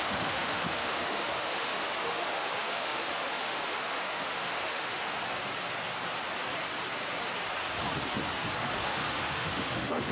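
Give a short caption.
Steady rush of wind buffeting the microphone over surf washing up the beach.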